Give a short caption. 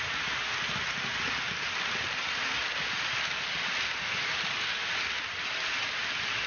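HO scale model trains rolling on track: a steady rushing hiss of metal wheels on the rails over a low hum.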